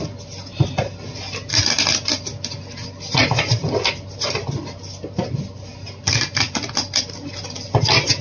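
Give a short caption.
A deck of tarot cards shuffled by hand: an irregular run of quick clicks and clacks as the cards slide and tap against each other.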